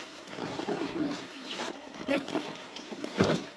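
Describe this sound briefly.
Rustling of a fabric riding jacket, backpack and gloves handled close to the microphone, with scattered light clicks and knocks.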